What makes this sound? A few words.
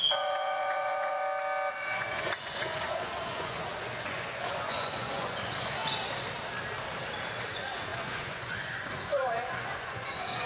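buzzer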